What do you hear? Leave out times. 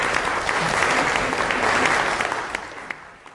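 Audience applauding.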